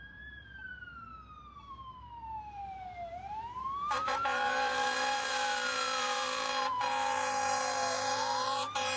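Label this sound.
fire engine siren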